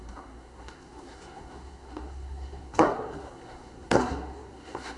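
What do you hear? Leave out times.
A bicycle tyre being worked by hand onto a tubeless Mavic rim: faint rubbing and small clicks.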